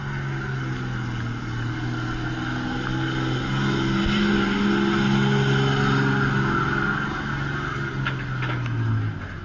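Dodge Mega Cab dually pickup's Cummins straight-six turbodiesel working hard under load as it pulls a weight-transfer sled. The engine note climbs and grows louder about four seconds in, then drops in pitch near the end as the pull winds down.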